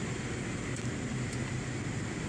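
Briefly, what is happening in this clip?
Steady running noise of a coal-fired power station's boiler-house plant.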